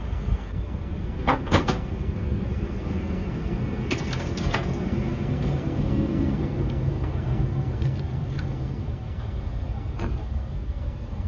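Sheet-metal cover panel of an air-conditioner outdoor unit being pried loose and lifted off: a few sharp knocks about one and a half seconds in and a burst of clattering rattles around the middle, over a steady low rumble.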